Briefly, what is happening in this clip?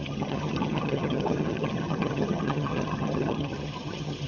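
Scuba diver breathing through a regulator underwater.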